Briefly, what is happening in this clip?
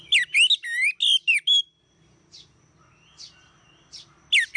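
Orange-headed thrush singing.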